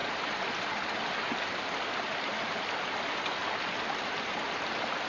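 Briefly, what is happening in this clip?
Small forest stream trickling and splashing down over mossy rocks in a steady, even rush of water.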